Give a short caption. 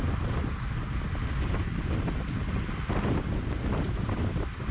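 Wind buffeting the microphone: a steady, loud, low rumble with no break.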